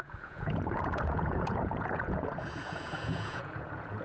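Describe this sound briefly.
A scuba diver breathing underwater through a regulator.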